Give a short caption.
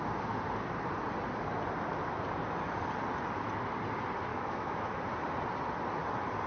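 City street traffic: a continuous, steady wash of road noise from passing cars and engines.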